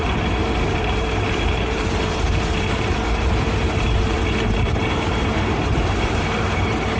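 Steady hum of a wire stripping and twisting machine running idle, with a constant high whine over a low rumble.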